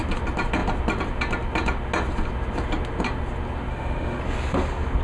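A few light, separate clicks and taps of metal conduit parts and hand tools being handled and set down on a workbench, the clearest about two seconds in and again near the end, over a low steady hum.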